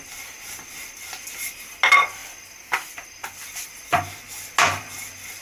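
Wooden rolling pin rolling chapati dough on a round wooden board, with a handful of sharp wooden knocks as the pin and board bump, the loudest a little over one and a half seconds in and again about four and a half seconds in.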